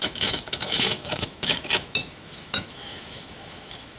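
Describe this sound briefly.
Metal hand tools scraping and chipping at the sand and investment crusted on the crown of a freshly cast bronze bell.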